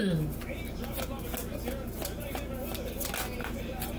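A tarot deck being shuffled and handled by hand, giving a string of irregular light card clicks and snaps. A brief bit of voice comes right at the start.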